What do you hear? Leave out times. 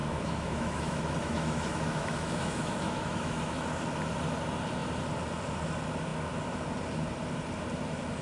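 Heavy-haul trailer truck carrying a subway car, with its escort truck, driving slowly away; steady truck engine and road noise that grows slowly fainter.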